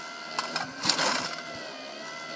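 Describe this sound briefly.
Automatic clay pigeon launcher running.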